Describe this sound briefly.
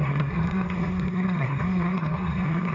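A 50 hp outboard motor running steadily at cruising speed, pushing the boat along under way.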